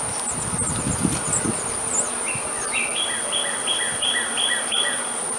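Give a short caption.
Outdoor ambience with a steady high-pitched insect drone.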